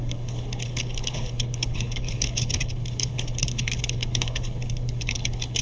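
Computer keyboard being typed on: faint, rapid, irregular key clicks over a steady low hum.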